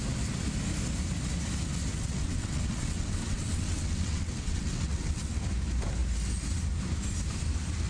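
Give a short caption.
Loaded tank cars and boxcars of a Norfolk Southern freight train rolling past, a steady rumble of steel wheels on the rails.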